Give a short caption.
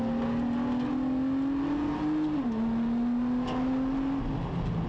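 Nissan GT-R R35 race car's twin-turbo V6 heard from inside the cockpit, running hard through a lap. Its pitch climbs steadily and drops sharply at two upshifts, with lower dips where the car slows for corners.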